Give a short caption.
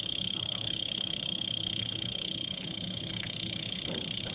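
A steady high-pitched chirring drone.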